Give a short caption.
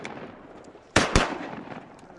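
Hand-held duck call blown to imitate a mallard hen: a short blast, a long held quack.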